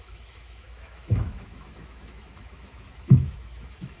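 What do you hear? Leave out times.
Dull thumps and knocks of a person shifting his weight on a wooden deck while getting into a planche lean with his feet in suspension-trainer foot straps.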